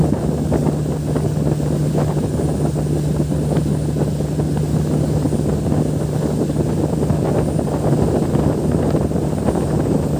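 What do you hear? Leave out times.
Speedboat engine running steadily under load as it tows a parasail, a constant low hum, with heavy wind noise buffeting the microphone.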